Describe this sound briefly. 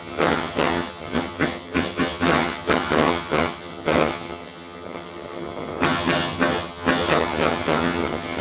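Gargantuan multi-shot fireworks barrage cake firing in rapid succession.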